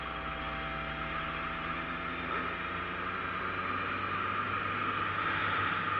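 Steady muffled wind and road rush from a camera on a moving motorcycle, with the bike's inline-four engine faintly running underneath; the rush grows a little louder about two-thirds of the way through.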